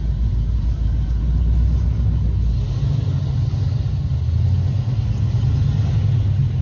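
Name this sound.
car engine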